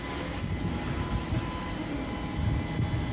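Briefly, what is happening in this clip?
Yokohama Municipal Subway Blue Line train braking to a stop at a station platform.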